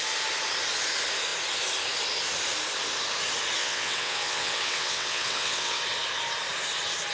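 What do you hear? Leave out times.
Steam locomotives of the BR Standard Class 2MT and WD 8F types venting steam.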